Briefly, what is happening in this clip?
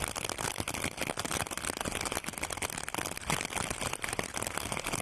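Rain drops pattering on a plastic bag wrapped over a phone's microphone, with the plastic crinkling: a dense, irregular stream of small clicks.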